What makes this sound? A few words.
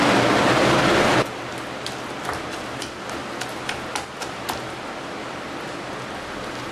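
hand mixing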